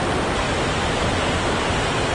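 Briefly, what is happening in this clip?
Steady, loud rushing noise of an RC turbine jet in flight, heard from a camera mounted on the model: air rushing over the airframe mixed with the turbine's exhaust. It stays even throughout, with no distinct whine.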